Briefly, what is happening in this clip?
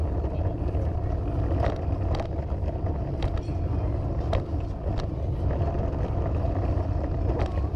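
A steady, loud low rumble with a few scattered clicks or knocks, like the sound of the camera being moved along the sidewalk.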